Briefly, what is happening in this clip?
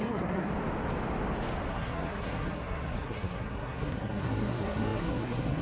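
Heavy surf breaking and washing up a pebble beach, swelling and easing with each wave.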